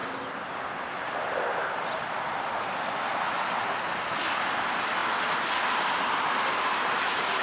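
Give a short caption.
A semi-truck's diesel engine pulling away and accelerating.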